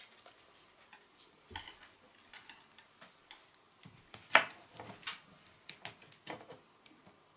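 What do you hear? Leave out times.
K'nex plastic rods and connectors being fitted together by hand: an irregular scatter of small plastic clicks and snaps.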